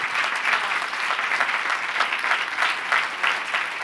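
Audience applauding steadily: many hands clapping at once, the sound of a seated crowd at the end of a talk.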